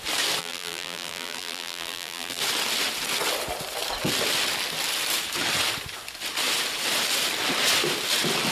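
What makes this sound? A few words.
paper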